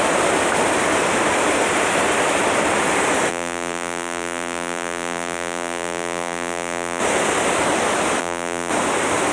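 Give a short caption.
A waterfall in a mountain gorge rushes steadily into a rock pool.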